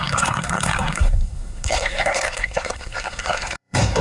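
Liquid pouring and dripping, with irregular splashes. It pauses for about half a second early on and is cut off just before the end.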